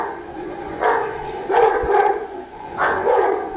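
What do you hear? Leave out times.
Large dogs barking, with human voices over them.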